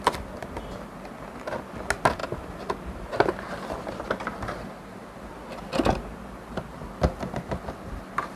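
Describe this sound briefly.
Cardboard box and clear plastic packaging tray being opened and handled: scattered clicks, taps and light rustling.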